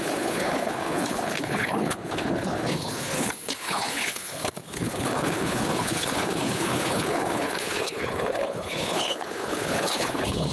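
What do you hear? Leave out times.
Skateboard wheels rolling over concrete, broken by repeated sharp clacks of the board popping and landing, with trucks scraping along a concrete ledge.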